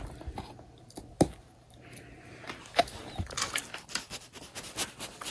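A pit bull chewing and gnawing on a natural rubber dog toy: faint, irregular clicks and crunches, with one sharper click about one and a half seconds in.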